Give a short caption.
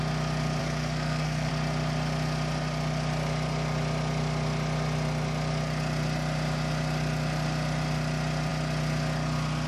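Champion 9000-watt dual-fuel portable generator's single-cylinder engine running steadily on gasoline at governed speed, carrying a 1500-watt heater load without bogging down.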